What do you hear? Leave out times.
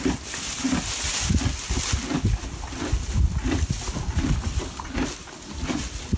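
A horse close by in a wooden stall, heard as irregular low sounds with scattered short thumps.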